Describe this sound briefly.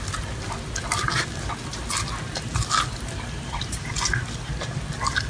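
Dachshund nibbling kernels off a cooked corn cob: many small, crisp crunching bites and chewing at an irregular pace, over a faint low hum.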